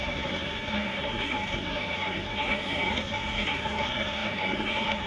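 Steady mechanical hum and hiss with a few held tones, typical of the aquarium air pumps and filtration running in a fish room.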